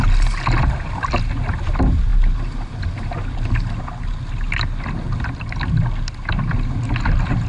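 Water sloshing and splashing against the hull of a plastic sit-on-top kayak with irregular short splashes as it is paddled through choppy water. Wind rumbles low on the microphone.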